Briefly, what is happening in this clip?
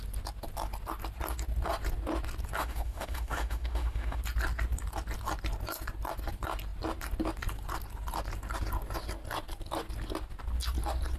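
Close-miked eating sounds: a person chewing and crunching food.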